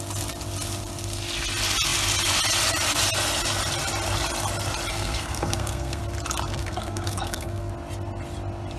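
Hot water poured from a kettle into a pot of rice sautéed in oil, swelling about one and a half seconds in and fading slowly. A spatula stirs the rice in the water.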